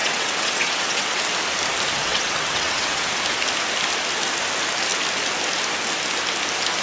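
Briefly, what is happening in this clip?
Heavy rain pouring steadily, a dense, even hiss of drops falling on the ground and vegetation.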